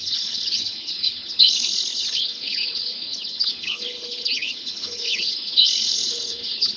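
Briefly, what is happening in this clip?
Dawn chorus of many songbirds singing over one another.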